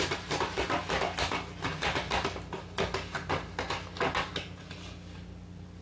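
A deck of tarot cards being shuffled by hand, passed from hand to hand in a rapid run of light card flicks about four a second, which stops after about four and a half seconds.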